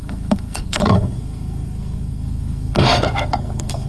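Handling noise of an exam paper and a hand-held camera being moved: a short rustle and knock about a second in and a cluster of clicks and rustles around three seconds in, over a steady low hum.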